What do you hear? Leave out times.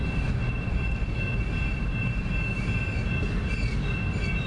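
Double-stack container freight train rolling steadily past a grade crossing, heard from inside a car: a continuous low rumble of wheels on rail with a steady high-pitched tone over it.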